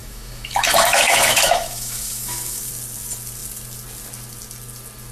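A paintbrush swished in a jar of rinse water: one splashy burst lasting about a second, near the start.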